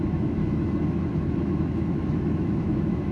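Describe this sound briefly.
Cabin noise inside a Boeing 737-800 in its climb after takeoff: the CFM56-7B turbofans and the airflow heard from a seat by the wing as a loud, even, deep rush with faint steady high tones over it.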